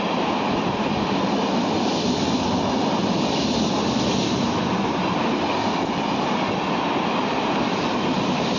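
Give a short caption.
LHB passenger coaches of an express train passing at speed: a loud, steady rush of wheels on rail with a recurring clatter.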